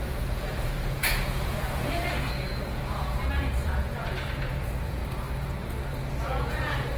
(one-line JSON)
{"title": "Dacheng Road - In the restaurant", "date": "2013-08-14 15:16:00", "description": "in the Hot Pot, Traffic Noise, Sony PCM D50 + Soundman OKM II", "latitude": "24.91", "longitude": "121.15", "altitude": "165", "timezone": "Asia/Taipei"}